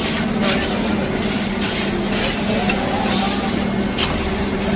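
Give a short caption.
Brick-handling production line running: a steady machine hum under a wash of factory noise, with a few brief knocks and clatter from the roller conveyor and robotic gripper moving stacks of hollow bricks.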